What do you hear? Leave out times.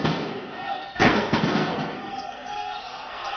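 Basketball bouncing repeatedly on a wooden sports-hall court during play.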